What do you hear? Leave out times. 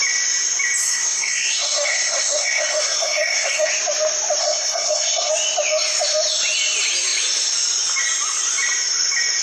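Several birds calling over a steady, high insect drone.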